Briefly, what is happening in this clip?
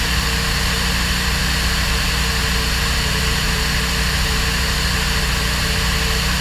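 Single-engine light aircraft's engine and propeller running steadily in cruise flight, a constant drone with air rushing past, without change in pitch or level.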